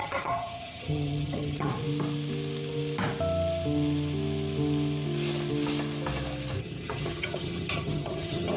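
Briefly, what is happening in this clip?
Diced onion sizzling steadily in hot oil in an enamelled cast-iron pot as it is stirred, with a few sharp knocks.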